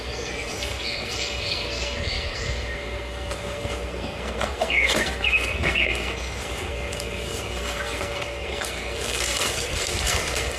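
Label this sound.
birds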